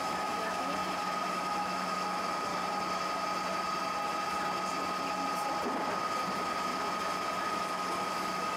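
JR Central 211 series 5000 subseries electric train running along the track, heard from inside the driver's cab: a steady running noise with a constant high whine, and a lower tone that fades out about two-thirds of the way through.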